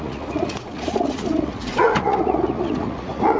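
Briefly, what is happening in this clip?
Domestic pigeons cooing and hens clucking in their coop.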